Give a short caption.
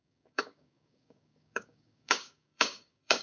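Ball-peen hammer striking the seized shaft of a Chevy small-block oil pump used as a supercharger, driving it out of its housing.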